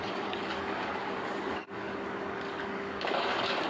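A crane's engine running with a steady hum during wrecking-ball demolition of a concrete building; about three seconds in, a louder crackling clatter of broken concrete and debris falling joins it.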